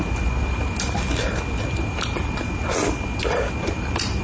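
Close-miked eating sounds: wet mouth smacks and chewing as braised fish is eaten from chopsticks. There are a handful of short, sharp smacks and clicks, the loudest about three seconds in.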